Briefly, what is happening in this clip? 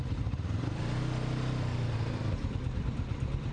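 Motorcycle engine running with wind rush as the bike rolls to a stop.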